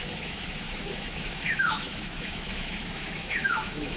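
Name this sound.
animal call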